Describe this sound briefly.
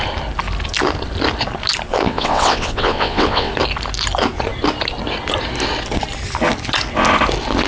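A whole pickle being bitten into and chewed, with repeated crunches and crackles of its flesh close to the microphone.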